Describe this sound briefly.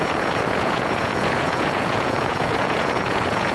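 DJI Phantom 3 4K quadcopter's propellers and brushless motors in flight, heard from just beneath the drone as a steady, even rotor noise with a faint high whine above it.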